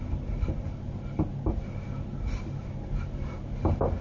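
Wooden rolling pin rolling out a sheet of dough on a countertop: a soft rubbing, with two pairs of light knocks, about one and a half seconds in and again near the end.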